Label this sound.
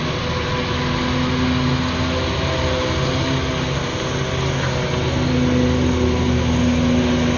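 truck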